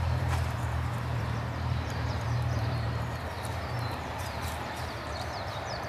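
Outdoor garden ambience: small birds chirping high and light over a steady low rumble that eases off about halfway through.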